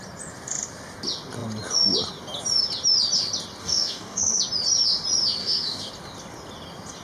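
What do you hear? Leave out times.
Small songbirds chirping.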